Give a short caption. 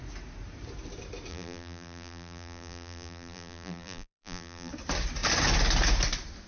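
Budgerigar aviary ambience.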